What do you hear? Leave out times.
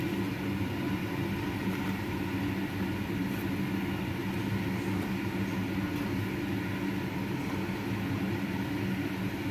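A steady mechanical hum that stays level throughout, with a few faint ticks.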